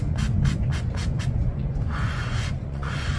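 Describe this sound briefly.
Watercolor brush stroking and dabbing on paper.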